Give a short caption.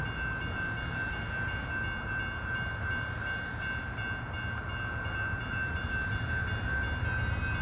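A railroad crossing bell rings steadily at an activated light-rail crossing.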